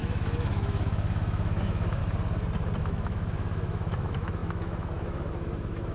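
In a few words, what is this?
locomotive engine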